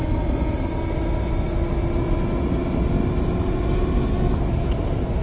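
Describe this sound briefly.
Dualtron Spider electric scooter under way at about 30 km/h.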